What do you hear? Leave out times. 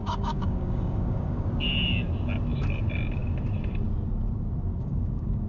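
Steady engine and road noise of a Honda Civic RS e:HEV under hard acceleration, heard from inside the cabin.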